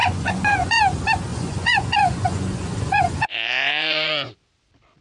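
Animal calls: a rapid series of short, pitched honking calls, three or four a second, over a steady low hum. About three and a half seconds in it cuts to a single longer, lower call from a different animal, and a faint call follows near the end.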